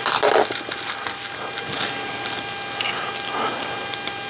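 Small metal tools and RC axle parts handled on a workbench: a brief clatter of sharp clicks about half a second in, as pliers are picked up, then scattered faint clicks.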